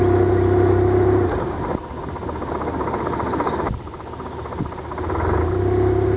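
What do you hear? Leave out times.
Motorcycle engine running under way, picked up by a camcorder mounted on the bike.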